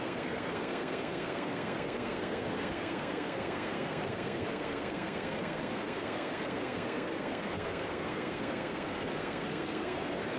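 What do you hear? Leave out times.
Steady rush of running water from a stream.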